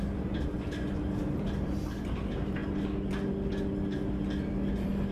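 A steady mechanical hum holding a few low pitches, with scattered light clicks and ticks over it.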